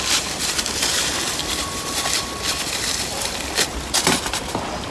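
Thin plastic bag of moringa seeds crinkling faintly and clicking softly as it is handled, with a couple of sharper clicks about four seconds in.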